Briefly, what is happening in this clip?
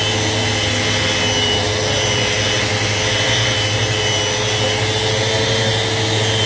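Festool Rotex RO 150 eccentric sander running steadily at constant speed while sanding scratches out of a clear plastic block.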